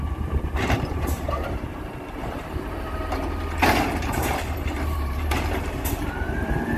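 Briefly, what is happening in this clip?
Natural-gas Peterbilt 320 garbage truck running while its Bridgeport Ranger automated side-loader arm lifts a recycling cart and shakes it out into the hopper.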